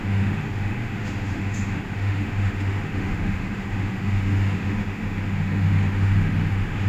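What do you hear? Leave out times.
Inverter-driven Otis passenger lift travelling down, with a steady low hum.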